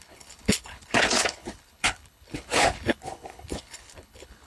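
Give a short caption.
Steel shovel scraping and digging into stony earth, with loads of soil thrown into a metal wheelbarrow.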